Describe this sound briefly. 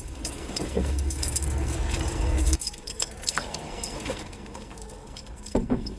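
Keys jangling.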